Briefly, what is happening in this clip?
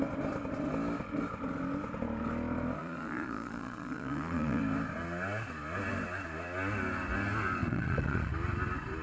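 Off-road dirt bike engines idling and revving, the revs rising and falling.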